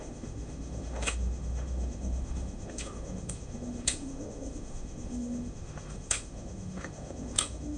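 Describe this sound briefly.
Close-miked mouth sounds of a person eating rice and fried potato by hand: a short rustle as food goes into the mouth.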